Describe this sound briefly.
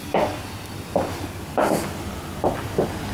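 Footsteps on a tiled floor: about eight sharp clicks at uneven intervals.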